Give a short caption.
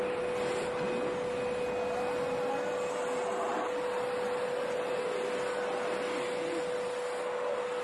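Steady mechanical hum with a constant mid-pitched tone, over which come scattered clicks and knocks of metal parts and a hand tool as a sewing head is fastened onto its mounting bracket.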